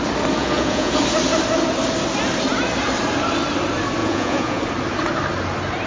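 Indoor ice rink ambience: scattered voices of skaters over a steady hum.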